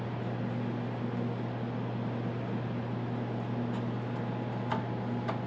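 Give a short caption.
Steady low mechanical hum of the room's cooling fans and air conditioning.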